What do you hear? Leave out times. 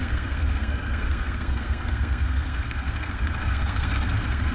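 Wind rushing over a helmet-mounted camera's microphone during a parachute descent under an open canopy: a steady low rumble, with a faint high whistle that comes and goes.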